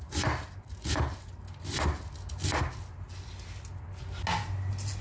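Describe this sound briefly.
Kitchen knife chopping onion and cabbage on a wooden cutting board.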